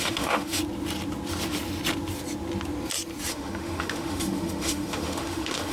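Scattered light clicks and knocks of hands handling parts around the fuel tank and hoses under a vehicle, over a steady low hum.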